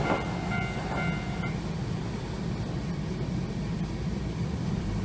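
Japanese railway level-crossing warning bell ringing in a fast repeating two-tone pattern, cutting off about one and a half seconds in as the crossing clears after a tram has passed. A steady low rumble runs underneath.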